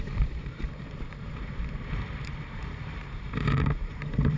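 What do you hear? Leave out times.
Snowboard sliding over powder snow.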